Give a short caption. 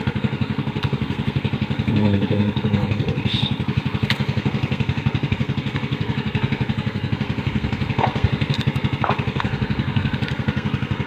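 A small engine running steadily, with a few sharp clicks over it.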